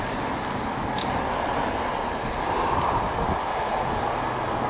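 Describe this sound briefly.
Steady road traffic noise heard from a moving bicycle.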